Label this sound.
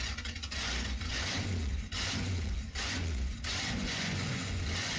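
boat engine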